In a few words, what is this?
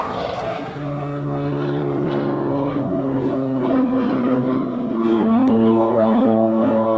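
aircraft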